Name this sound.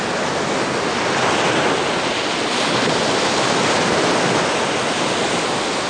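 ocean waves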